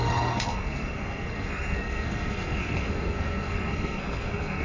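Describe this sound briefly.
Steady machinery drone inside a ship's wheelhouse in a storm.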